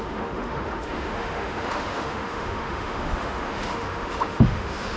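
Steady rush of river current through riffles around a plastic kayak, with paddle strokes in the water. A single low knock on the hull about four and a half seconds in.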